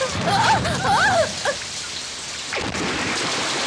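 Short, wavering high-pitched cries, then, about three seconds in, a sudden splash into water followed by steady rushing-water noise.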